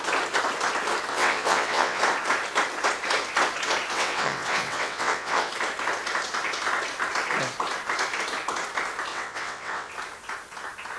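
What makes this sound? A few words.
applause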